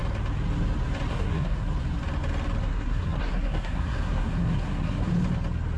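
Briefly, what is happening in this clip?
Outrigger fishing boat's engine running steadily while the boat is under way at sea.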